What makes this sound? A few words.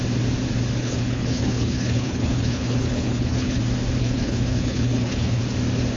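hum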